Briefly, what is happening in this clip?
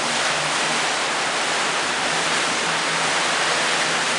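Rushing water noise from a motorboat, with a faint steady low engine hum under it, echoing inside a corrugated metal culvert tunnel.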